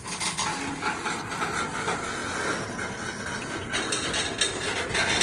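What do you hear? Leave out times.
Freight cars of a manifest train rolling past close by, steel wheels running on the rail, with a rasping grind of wheel flanges against the rail.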